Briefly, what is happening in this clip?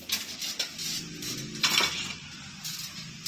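Plastic clicks and knocks of a Kolin wall-mounted air conditioner indoor unit being taken apart by hand, a handful of sharp clicks scattered through.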